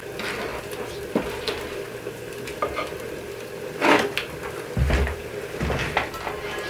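Wooden spoon stirring and scraping a thick batter in a glazed earthenware bowl, a run of short scrapes and knocks with one louder one about four seconds in. A few low thuds follow near the end.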